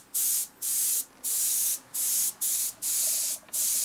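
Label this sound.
airbrush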